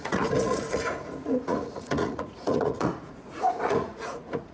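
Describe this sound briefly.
Rubber window seal being pulled and worked around an MG ZS door's metal frame: irregular rubbing and scraping with a series of knocks and clicks against the door.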